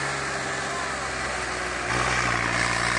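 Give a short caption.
Swaraj 744 tractor's diesel engine working under load hitched to two harrows.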